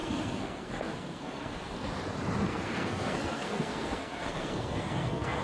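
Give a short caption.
Sea waves washing against the rocky shore, with wind buffeting the microphone in a steady rushing noise.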